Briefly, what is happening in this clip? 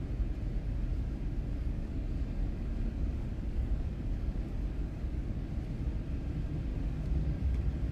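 Steady low rumble of a Boeing C-17 Globemaster III's four turbofan engines and airframe noise inside the cockpit on the ground.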